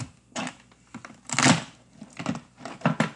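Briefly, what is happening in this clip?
Plastic zip-top bags of crabs crinkling and knocking as they are moved about on the wire shelves of an upright freezer.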